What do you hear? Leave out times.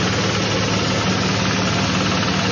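Kubota single-cylinder diesel engine being started.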